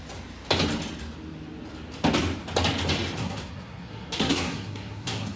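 Balls rolling along the brass tracks of a mechanical binary adder, with a sharp clack about every second as they drop through its switching joints; the carry balls working through the adder's stages.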